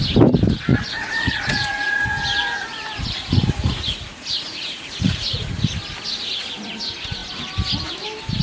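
Birds chirping rapidly and repeatedly. A sharp thump comes about half a second in, the loudest sound, followed by a drawn-out bird call lasting about two seconds, like a rooster's crow. A few dull thuds come later.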